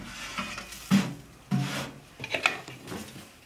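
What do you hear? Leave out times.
Crisp baked lahmacun being laid and shifted onto a large metal tray: irregular clatters, scrapes and light knocks on the metal and the wooden table.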